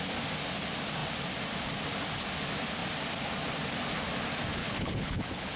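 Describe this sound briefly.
Downburst storm: torrential rain and strong wind make a loud, steady rushing hiss. Gusts buffet the microphone with brief low thumps a few times.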